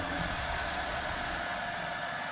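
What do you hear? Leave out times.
Fendt 818 Vario tractor running at work with a pneumatic precision seeder, its vacuum fan giving a steady high whine over the engine.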